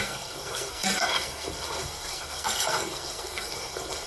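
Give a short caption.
A cooking spoon scraping and knocking against a stainless steel pan as chicken karahi is stirred while it fries in oil (the bhuna stage). About six separate strokes.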